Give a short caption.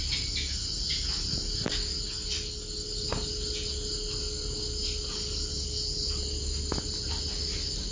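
Steady, high chirring of insects such as crickets, finely pulsing.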